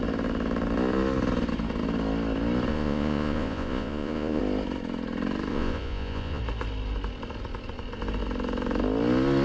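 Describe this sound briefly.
Dirt bike engine on the move, revving up and falling back again and again as the throttle is worked.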